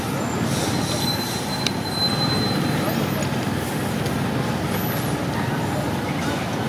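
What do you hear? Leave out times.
Steady outdoor background noise.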